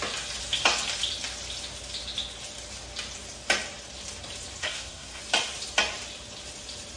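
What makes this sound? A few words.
frying food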